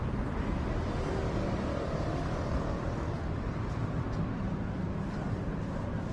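Steady low rumble with a faint hum, the continuous background noise of a busy covered market aisle.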